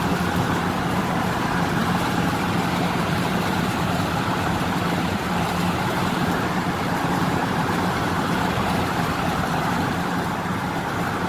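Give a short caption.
Rice combine harvester's engine and cutting machinery running steadily as it harvests, a continuous drone.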